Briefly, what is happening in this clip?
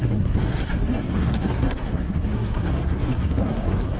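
Knobby front tyre rolling over a dirt and gravel track, with steady wind rumble on the microphone and many small ticks and rattles from the ride.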